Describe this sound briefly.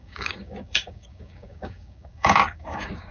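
Felt-tip markers writing on sketchbook paper: soft, scratchy strokes of the tips across the page. Between them come a dozen or so sharp clicks and knocks as the markers are handled, uncapped and recapped.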